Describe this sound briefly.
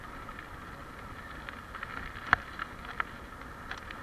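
Mountain bike rolling along a rough dirt forest track: a faint steady rolling noise with scattered sharp clicks and knocks as it goes over bumps.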